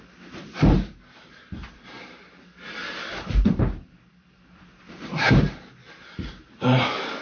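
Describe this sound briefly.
A person doing chest-to-floor burpees on a hard floor.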